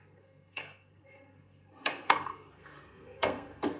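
About five short knocks and clatters, the loudest in the second half, of a stovetop sandwich toaster being handled, set down and opened on a stone countertop.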